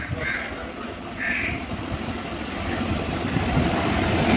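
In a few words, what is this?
train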